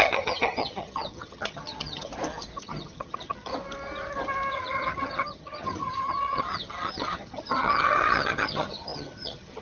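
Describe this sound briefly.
Chickens calling: chicks peep again and again, and hens cluck on and off.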